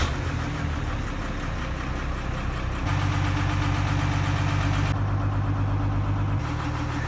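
A trawler's inboard diesel engine idling steadily in neutral after warming up, the rebuilt Paragon transmission not yet put in gear. About three seconds in the hum grows louder and fuller, heard through the open engine-room hatch, and it eases slightly near the end.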